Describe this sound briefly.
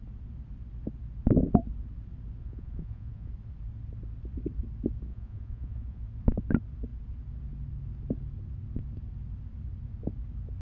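Muffled underwater stream sound picked up by a cheap camera in a waterproof housing.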